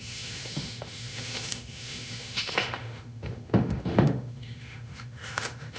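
Household iron sliding back and forth over silicone release paper, its soleplate rubbing dryly on the paper to press the mounting film flat. About three and a half seconds in, two louder knocks.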